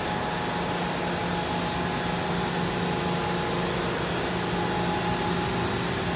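Steady hum and fan noise of a powered-up Okuma MacTurn 350-W multitasking turning-milling center idling with no cutting, with a few steady low tones.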